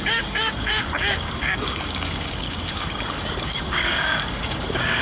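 Duck quacking: a quick series of about six short quacks, roughly three a second, in the first two seconds, then two longer raspy sounds near the end.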